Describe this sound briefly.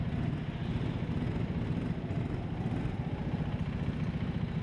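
Indoor rental go-kart's small engine running hard under racing, heard close from the kart itself, with a steady low drone that dips briefly a couple of times as the driver comes off the throttle for corners.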